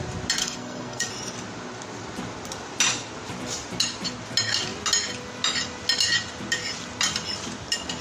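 Fork and plate clinking and scraping as a meal of fried rice and chicken is eaten: irregular sharp clicks, a few at first and many more from about two and a half seconds in.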